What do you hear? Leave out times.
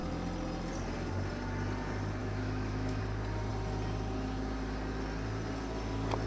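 TYM T264 compact tractor's diesel engine running steadily under hydraulic load while the front loader and grapple work, its note dipping and recovering a couple of times.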